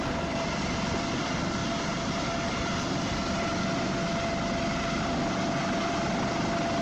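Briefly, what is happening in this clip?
Air ambulance helicopter running on the ground with its rotor turning.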